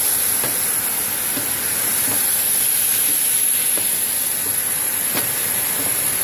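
Steady noise of a parked jet airliner on the apron: an even rushing roar with a constant thin high whine, and a few faint clicks.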